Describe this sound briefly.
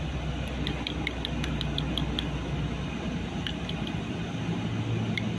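Small steel parts of a dismantled Lucas CAV diesel fuel injection pump clinking and rattling against each other and the aluminium basin as they are picked through and handled. The clinks come in clusters, over a steady low hum.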